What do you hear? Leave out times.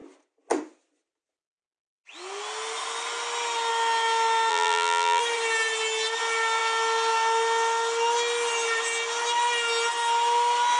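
A few light taps and one sharp hammer knock on a wooden block.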